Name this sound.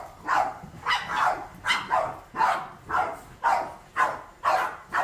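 dog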